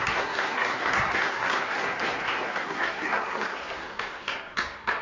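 Audience applauding: dense clapping that thins out toward the end into a few scattered claps and stops.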